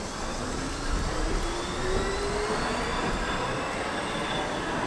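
NYC Subway R68-series train's traction motors whining, rising steadily in pitch as the train accelerates away from the platform, over the rumble of its wheels on the rails.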